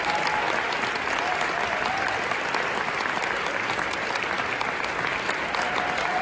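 A large theatre audience applauding steadily through a ballet curtain call.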